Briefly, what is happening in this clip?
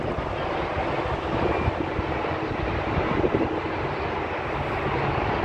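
Steady noise of busy traffic on a multi-lane highway: many cars, vans and buses passing together.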